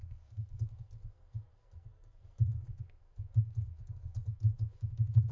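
Typing on a computer keyboard: a quick, uneven run of key clicks and soft thumps, busiest from about two and a half seconds in.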